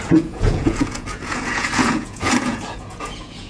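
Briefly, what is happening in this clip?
Black Labrador retriever moving about a wet floor, sniffing and lapping at puddles, with a few short dog vocal sounds.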